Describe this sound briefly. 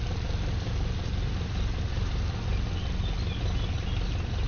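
Houseboat's engine running with a steady low drone as the boat moves along the backwater.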